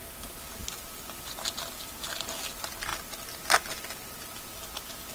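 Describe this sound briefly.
Foil wrapper of a trading card pack crinkling and tearing as it is opened by gloved hands: faint scattered crackles.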